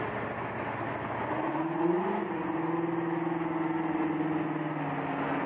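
Big Bud 747's Detroit Diesel 16V-92 two-stroke V16 diesel engine running. Its pitch rises briefly about one and a half seconds in, then holds steady.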